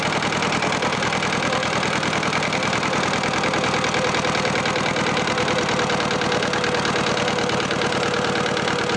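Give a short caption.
Small tractor's engine running steadily under the driver as it drives.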